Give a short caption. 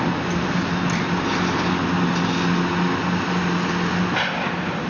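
Caterpillar 336E excavator's diesel engine and hydraulics running steadily under load with a constant low hum. Scattered clinks and knocks of concrete rubble sound as its demolition shear grabs and breaks up a reinforced concrete slab.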